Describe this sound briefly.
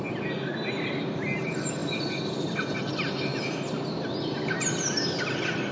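Many birds chirping and calling at once, short overlapping chirps and whistles over a steady background hum, like a busy aviary.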